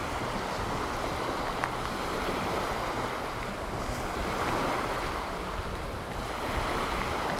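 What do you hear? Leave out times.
Gentle surf washing up on a sandy beach.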